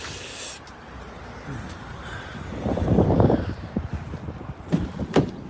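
Rear door of a Vauxhall Vivaro panel van being unlatched and swung open: a clattering clunk about two and a half seconds in, then two sharp clicks a little later.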